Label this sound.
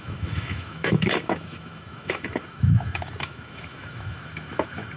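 insects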